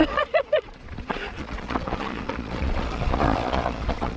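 Mountain bike riding down a dirt trail: rushing wind on the microphone and a steady rattle and knocking of tyres and frame over the bumpy ground. A short run of pitched notes sounds briefly near the start.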